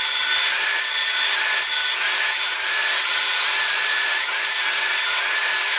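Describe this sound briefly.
A few knocks and light clicks as metal and wooden parts are handled on a bandsaw table.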